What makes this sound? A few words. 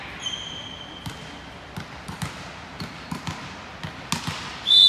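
whistle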